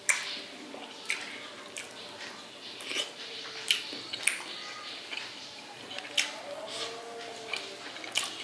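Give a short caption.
Close-up eating sounds of a person eating rice and fish curry by hand.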